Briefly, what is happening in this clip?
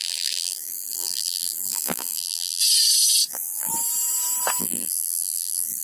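Handheld rotary tool spinning a cone-shaped burr that grinds a pocket into a small steel padlock body. A high-pitched whine with scratchy cutting noise comes in three long passes with brief lulls between them, and the motor's pitch wanders up and down.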